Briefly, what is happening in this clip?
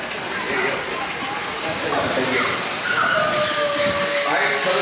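Electric RC sprint cars with 13.5-turn brushless motors racing on a dirt oval: motor whines rise and fall in pitch as the cars accelerate and slow through the turns, over a steady hiss of tyres on dirt.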